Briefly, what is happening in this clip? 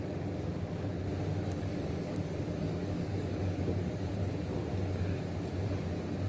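Steady low rumbling background noise, even and unchanging, with a few faint small clicks.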